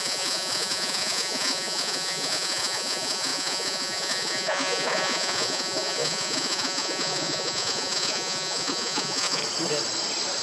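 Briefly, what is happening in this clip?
A steady, high-pitched insect chorus drones throughout.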